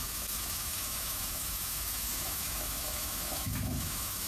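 Diced smoked tofu frying in margarine in a pan, a steady sizzle. A brief low thump about three and a half seconds in.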